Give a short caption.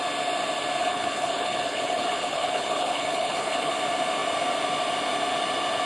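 Heat gun switched on with a click.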